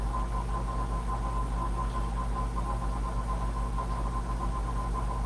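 Steady background hum and hiss with a thin, steady whine above it, unchanging throughout; no speech.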